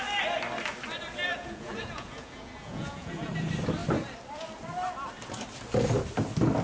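Spectators talking close by, with several loud low rumbles on the microphone in the second half.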